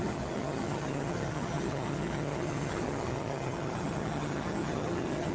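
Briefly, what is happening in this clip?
1972 Otis traction elevator heard from inside the car.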